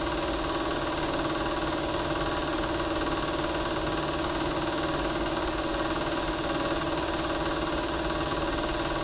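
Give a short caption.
A film projector running, a steady mechanical hum that does not change.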